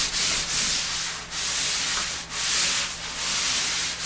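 Eraser rubbing black chalk into paper to tone it an even black: a dry, scratchy hiss in repeated strokes, about two or three a second, with one longer sweep in the middle.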